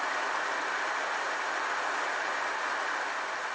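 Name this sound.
background noise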